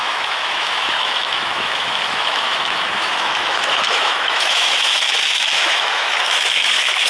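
Lake water sloshing and splashing at the bank as a caught bass is let go into the shallows: a steady rushing noise that swells twice past the middle, with scattered small clicks.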